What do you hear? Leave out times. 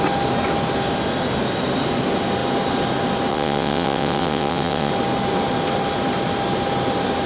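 Steady flight-deck noise inside an Airbus A321 cockpit on approach: a rush of airflow and air conditioning with a steady high tone running through it.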